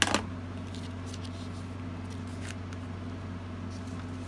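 A couple of quick, sharp taps just after the start as cardstock and a crafting tool are set down on the tabletop, then a steady low hum with a few faint rustles of cardstock being handled.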